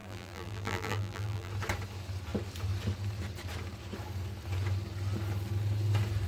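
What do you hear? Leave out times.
A spoon stirring rice flour into boiling water in a pan, with scattered clicks and knocks of spoon on pan, over a steady low hum.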